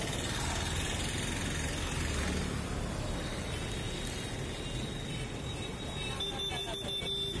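Steady, loud city road traffic: motor scooter and three-wheeler engines running close by. A thin high whine comes in briefly about six and a half seconds in.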